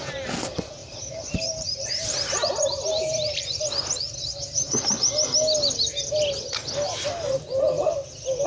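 Birds chirping and twittering in quick high runs, busiest through the middle, with lower calls repeating underneath. A short, sharper sound comes near the end.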